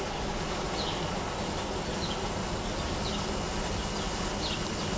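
Steady outdoor background noise, with short, high chirps that fall in pitch, repeating about once a second.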